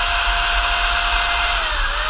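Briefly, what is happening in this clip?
Handheld Topvork electric paint sprayer running while spraying paint: a steady motor whine over an airy hiss.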